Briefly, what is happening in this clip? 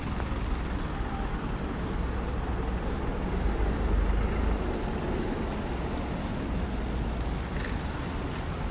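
Rainy city street ambience.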